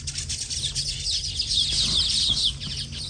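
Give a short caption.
A colony of baya weavers chattering.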